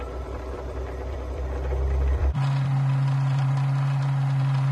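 Kenmore 385-series sewing machine's motor running to wind a bobbin, a steady hum that jumps suddenly to a higher, louder pitch about halfway through as the motor speeds up.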